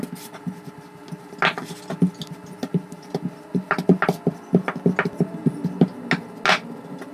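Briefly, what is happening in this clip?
Hands pressing and patting pizza dough out on a floured wooden worktop: a string of soft, irregular taps and knocks.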